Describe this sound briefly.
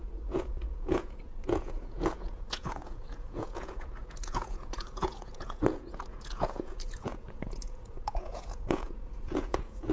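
Ice covered in dry matcha powder being bitten and chewed right at close-up lapel microphones.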